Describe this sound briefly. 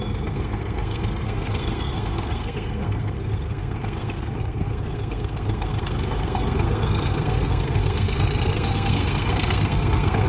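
British Rail Class 31 diesel-electric locomotive approaching under power, its English Electric diesel engine a steady low drone that grows steadily louder.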